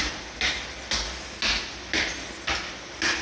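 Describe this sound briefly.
Footsteps climbing a staircase.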